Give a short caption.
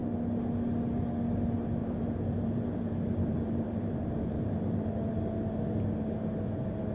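Running noise of an Akita Shinkansen E3-series train heard inside the passenger cabin: a steady rumble of wheels on rail with a low motor hum whose pitch sinks slowly, as the train slows for a stop.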